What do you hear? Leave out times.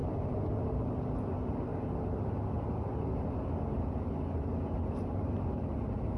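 Steady low rumble of outdoor background noise.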